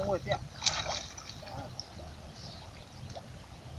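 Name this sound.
water splashing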